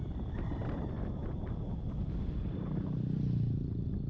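A car driving along a road, heard from a camera mounted on its roof: a steady low rumble of wind and road noise that swells louder near the end.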